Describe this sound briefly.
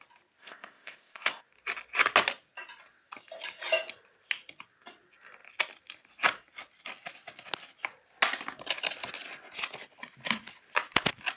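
Packing tape and cardboard on a box being cut with a utility knife and torn open: irregular rips, scrapes and sharp snaps.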